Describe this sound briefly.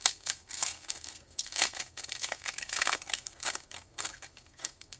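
Foil trading-card pack wrapper crinkling irregularly as it is handled and torn open at the top.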